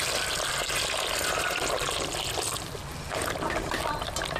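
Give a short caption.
Water pouring steadily into a metal basin and splashing over cut bitter melon pieces as hands scrub them.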